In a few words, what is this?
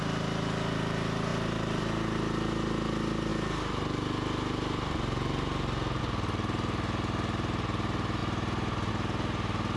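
lawn mower engine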